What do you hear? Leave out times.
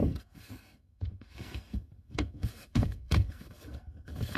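Plastic interior trim panel being pushed and knocked into its clips in a car footwell: a string of sharp knocks and thuds, half a dozen strong ones spread unevenly, with some rustling between them.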